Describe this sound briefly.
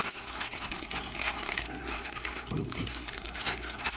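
Cardboard and a plastic parts bag rustling and crinkling as they are handled inside a lawn mower's shipping box, with small metal parts clinking in the bag.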